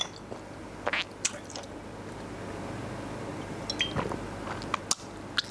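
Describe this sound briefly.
Close-miked chewing of crunchy vinegar-soaked peanuts, with many sharp, irregular crunches.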